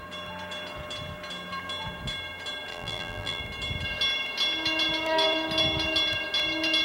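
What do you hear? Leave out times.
Grade-crossing bell ringing steadily.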